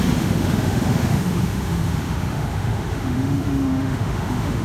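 Small motorcycle engine running at low speed, a steady low rumble.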